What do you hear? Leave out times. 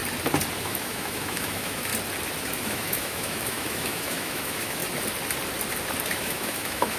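Steady heavy rain falling on a wet wooden deck and the trees around it.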